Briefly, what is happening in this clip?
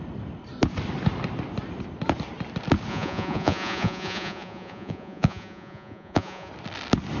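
Fireworks display.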